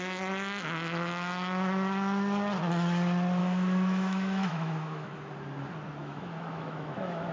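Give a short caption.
Subaru Impreza WRC S14's turbocharged flat-four engine at full rally pace.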